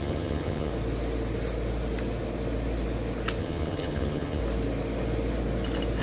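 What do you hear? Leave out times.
Close-up eating sounds: soft, wet chewing and mouth noises as chicken is eaten by hand.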